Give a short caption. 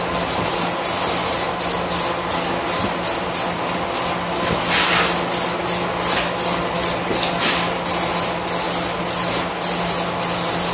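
Aerosol spray can of engine paint hissing in many short bursts with brief pauses between them as it is sprayed onto the engine block.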